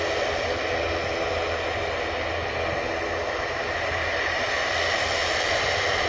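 Jet engines of a regional airliner at takeoff thrust as it climbs away: a steady, even rushing noise with faint whining tones through it.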